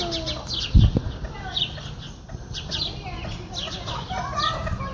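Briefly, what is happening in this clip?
Chickens clucking.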